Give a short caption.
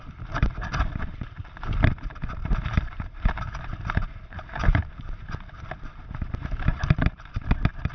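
Mountain bike ridden over a rough dirt jungle trail: a continuous low rumble of tyres and wind buffeting the microphone, with frequent clicks and rattles from the bike as it jolts over roots and stones.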